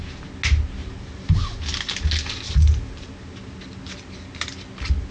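A few soft, scattered taps and clicks as trading cards are handled and set down on a table mat.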